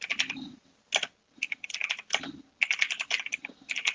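Computer keyboard being typed on: faint runs of quick keystrokes broken by short pauses.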